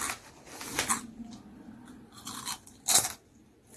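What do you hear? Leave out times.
A person crunching and chewing Lay's barbecue lightly salted potato chips, in irregular crisp crunches that come and go for the whole stretch.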